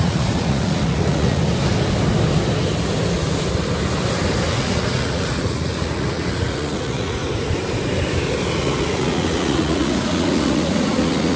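Hot air balloon's propane burner firing a long, steady blast into the envelope during hot inflation.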